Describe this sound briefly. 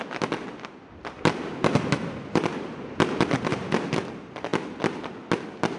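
Fireworks display.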